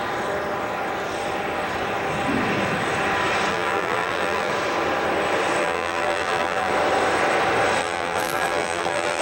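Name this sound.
diesel locomotive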